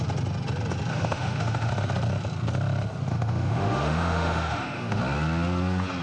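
Trials motorcycle engine running at low revs, then revved up and back down twice in the last few seconds.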